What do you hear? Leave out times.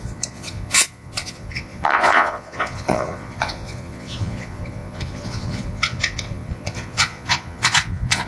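Plastic clicks and knocks of an action camera and its plastic mount parts being handled and snapped together on a head strap mount: scattered single clicks.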